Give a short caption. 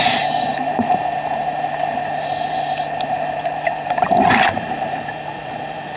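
Underwater sound of a scuba dive: a steady hum, with a few bursts of bubbling hiss from a diver's regulator exhaling. A few sharp clicks.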